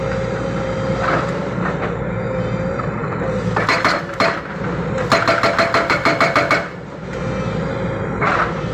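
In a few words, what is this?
hydraulic breaker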